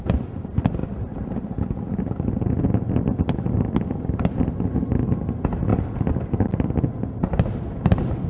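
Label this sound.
fireworks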